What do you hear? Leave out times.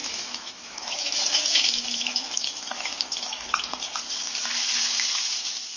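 Hot oil sizzling and crackling around potato pinwheel samosas deep-frying in a steel pan.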